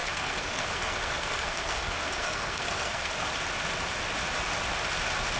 Sound effects > Natural elements and explosions
Thunderstorm with moderate level rain falling onto a metal roof with overflowing gutters dripping onto cement and coy mats. Recorded with a Zoom H6.